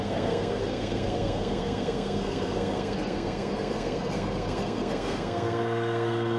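Steady heavy machine noise of a helicopter running on a ship's deck. About five and a half seconds in, a steady deep horn-like tone with overtones comes in and holds.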